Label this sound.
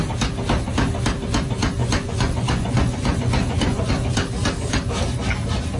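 power hammer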